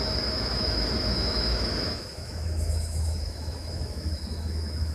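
Night insects, crickets, trilling steadily in one high continuous tone, with two brief higher buzzes. A rushing background noise stops about two seconds in.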